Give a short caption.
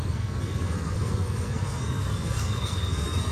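Double-stack intermodal container cars of a freight train rolling past on a curve: a loud, steady rumble of steel wheels on rail.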